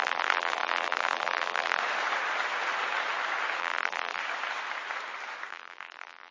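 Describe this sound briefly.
A crowd applauding: dense, steady clapping that starts abruptly, holds evenly.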